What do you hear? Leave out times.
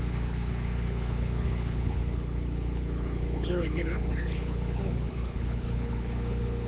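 A steady low machine hum with one unchanging pitch, and short high chirps over it now and then.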